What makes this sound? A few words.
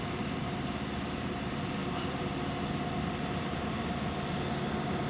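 tractor engine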